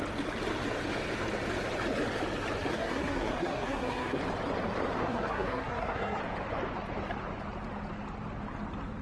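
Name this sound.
flowing water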